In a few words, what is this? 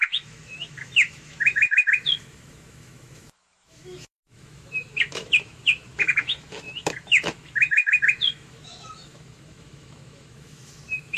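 birds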